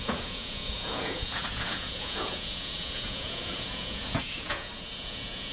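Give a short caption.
Thermoforming line running while its leftover plastic web winds onto a scrap roll: a steady high hiss of machinery, with scattered sharp clicks and crackles.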